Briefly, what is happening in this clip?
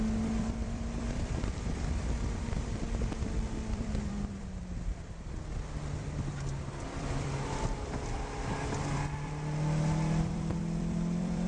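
Lotus Elise's four-cylinder engine under track driving, heard from the cockpit with wind and road noise.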